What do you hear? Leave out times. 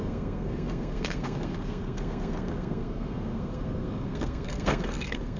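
Motorcycle engine running with a steady low rumble.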